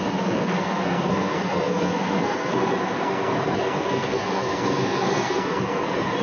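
Copper wire granulator (copper rice machine) running steadily: a loud, continuous machine noise with a constant hum.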